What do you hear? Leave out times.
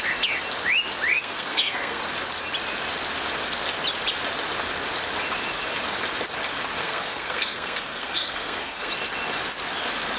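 Orange-headed thrush singing in loose bursts of quick, varied whistled notes and rising chirps.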